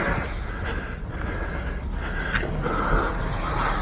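Soft, irregular footsteps on a sandy path, with faint breathing close to the microphone.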